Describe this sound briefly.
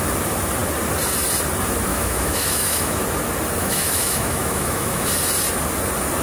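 Electric potter's wheel spinning steadily: a motor hum under a constant hiss.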